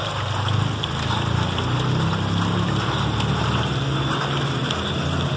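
Garden-scale model train running along its track: a steady low mechanical hum whose pitch wavers slightly, over a constant noisy rush.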